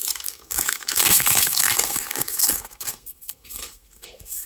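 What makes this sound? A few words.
booster pack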